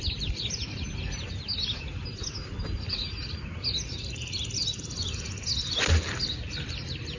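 A golf iron strikes a rubber bouncy ball off the tee with one sharp crack about five and a half seconds in. Birds chirp throughout over a steady low outdoor rumble.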